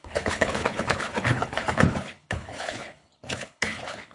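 A utensil stirring thick frangipane (almond cream mixed with pastry cream) in a bowl, scraping and knocking against the sides in a quick run of strokes. It cuts off suddenly near the end.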